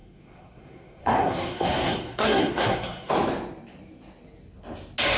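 Cooking noises at a gas stove: about six sharp, noisy bursts over four seconds, each dying away within half a second, the loudest near the end.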